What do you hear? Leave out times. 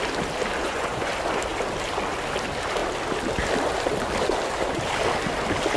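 Steady rush of shallow river water flowing past, with a few light splashes.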